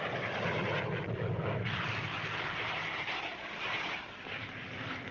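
Delta-wing jet aircraft flying overhead: a steady engine roar that grows louder about one and a half seconds in.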